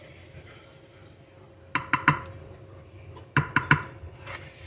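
Spatula knocking and scraping against a mixing bowl while batter is worked out of it: two quick runs of three sharp knocks, about two seconds in and again near four seconds.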